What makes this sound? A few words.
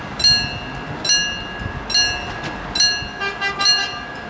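crossing bell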